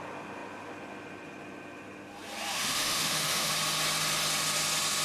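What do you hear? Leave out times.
Bench grinder with a belt-sander attachment running.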